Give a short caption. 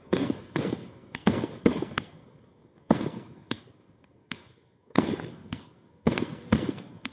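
A 120-shot, 30 mm fan cake firework firing its shots in quick succession.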